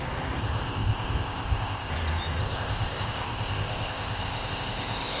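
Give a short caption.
Radio-controlled model airplane's motor running overhead.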